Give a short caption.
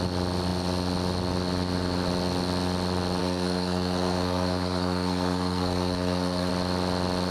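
Aviat Husky A-1C light aircraft's piston engine and propeller running steadily at takeoff power through liftoff and climb-out, a loud, even drone.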